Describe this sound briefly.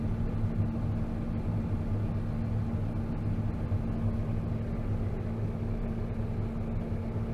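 Tractor engine running steadily at constant speed, driving a round baler.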